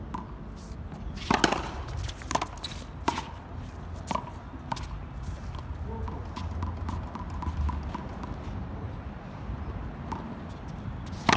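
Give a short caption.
Racquetball being played: sharp smacks of rackets hitting the hollow rubber ball and the ball slapping the concrete wall and court.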